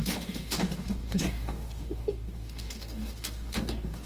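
Ferrets scrabbling and pattering through a flexible plastic tube and over carpet: a string of short, irregular scratchy scuffles, with a couple of brief soft pitched sounds among them.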